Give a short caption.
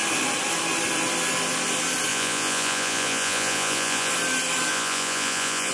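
Electric angle grinder grinding rusted steel cab sheet metal, knocking down curved-up edges.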